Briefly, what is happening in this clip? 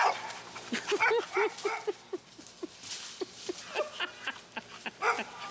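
American bully dog giving a quick run of short, sharp barks and yips while chasing a thrown fetch toy.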